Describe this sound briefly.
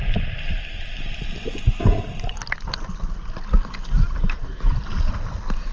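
Muffled underwater sound through a camera's waterproof housing: low rumbling with irregular knocks and bumps as the camera is handled.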